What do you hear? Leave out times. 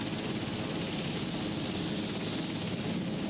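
Sikorsky VH-3 Sea King helicopter (Marine One) running on the ground with its main rotor turning: a steady, loud turbine whine over the rotor noise.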